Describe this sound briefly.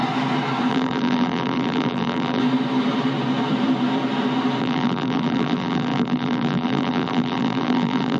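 Glider winch launch.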